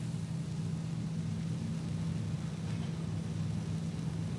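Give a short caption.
Steel ladle scraping and stirring a thick paneer masala gravy in a wok over a gas burner, the gravy sizzling, with the scraping coming in irregular bouts. A steady low hum runs underneath.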